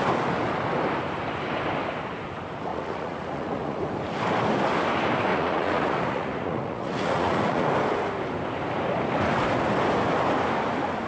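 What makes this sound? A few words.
ocean waves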